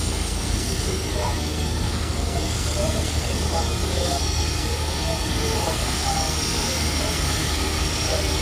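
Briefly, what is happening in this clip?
Steam locomotive 3526 standing with steam up, hissing steadily as it vents steam, over a steady low engine hum, with scattered voices of people on the platform.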